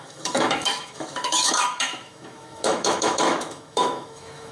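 Steel ladle stirring rice, vegetables and water in a pressure cooker, clinking and scraping against the pot in about four short bouts.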